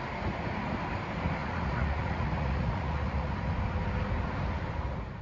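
Wind buffeting an outdoor microphone over a steady rumble with a faint hum, loudest in a gust in the first half-second; it stops abruptly at the end.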